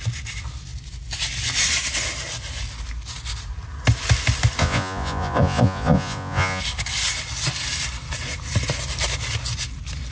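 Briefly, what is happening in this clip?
Crushed mothball powder pouring and sliding in a plastic tub, a grainy hiss that comes in bursts.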